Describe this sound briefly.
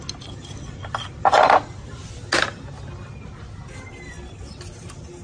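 Metal engine parts and hand tools clinking and scraping as a small four-stroke petrol water-pump engine is taken apart: irregular sharp knocks and short scrapes with quiet gaps between.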